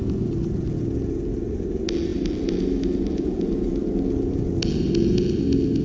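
Dark ambient horror drone: a deep, steady hum with throbbing low tones, and light crackling that comes in about one and a half seconds in and again near the end.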